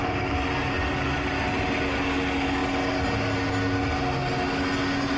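Carousel in motion: the steady mechanical hum and rumble of the ride's drive, with one constant tone under it.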